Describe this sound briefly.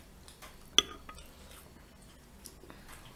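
Eating sounds from deep-fried chicken phaley and soup: soft chewing and scattered faint clicks.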